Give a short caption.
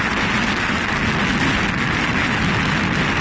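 Blizzard wind blowing hard and steadily, buffeting the microphone with a deep rumbling rush.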